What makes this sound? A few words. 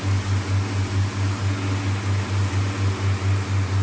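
machine hum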